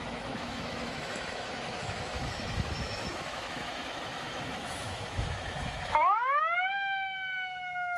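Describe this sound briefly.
FDNY fire trucks pulling out with engines running loudly under a siren that slowly rises and falls in pitch.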